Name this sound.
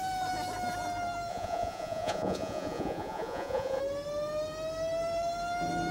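siren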